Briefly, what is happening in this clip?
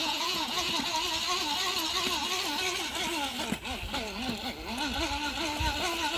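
An engine running with a pitch that wavers up and down, with wind noise over it.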